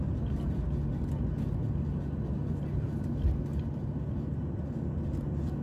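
Boeing 737-800's CFM56-7B turbofan engines at low power, heard inside the cabin as the airliner taxis onto the runway: a steady low hum with a constant tone and faint scattered clicks.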